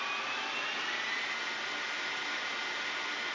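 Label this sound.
metal lathe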